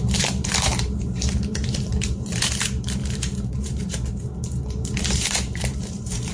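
Plastic wrapper of a 2015 Score football card pack crinkling and tearing as it is opened by hand, in irregular crackly bursts.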